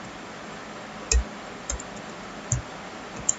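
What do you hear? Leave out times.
Computer keyboard keystrokes: sparse, irregular single clicks, sometimes in quick pairs, over a faint steady hiss.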